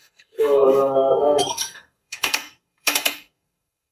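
Two sharp metal clinks about two-thirds of a second apart, from tools and parts being handled on the bare aluminium crankcase of a Suzuki Satria 120 motorcycle engine under assembly. They come after a drawn-out vocal sound of about a second.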